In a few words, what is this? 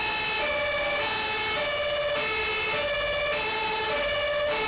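fire engine siren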